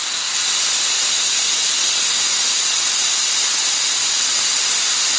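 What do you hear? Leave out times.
Fiber laser cutting head cutting 10 mm copper plate: assist gas hissing steadily from the nozzle.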